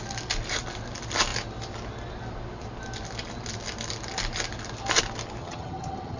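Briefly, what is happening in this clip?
Foil trading-card packs being torn open and crinkled by hand: quiet bursts of crackling with a few sharp clicks scattered through.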